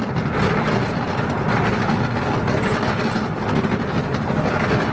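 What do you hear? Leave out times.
10¼-inch gauge steam train running steadily along the line, heard from the carriage right behind the locomotive: a continuous rumble and clatter of wheels on the rails.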